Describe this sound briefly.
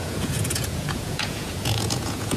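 Matte-stock tarot cards being flipped and laid down one on another on a velvet cloth: a few soft clicks and slides of card on card.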